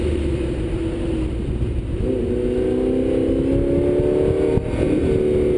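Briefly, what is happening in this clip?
Audi R8 engine through a Kreissieg aftermarket exhaust, pulling through city traffic.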